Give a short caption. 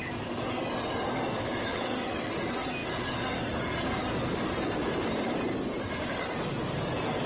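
Double-stack intermodal freight cars passing at speed close by: a steady, loud rumble and clatter of steel wheels on the rails.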